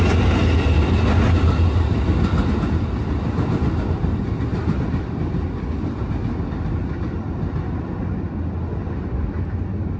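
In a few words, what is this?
vehicle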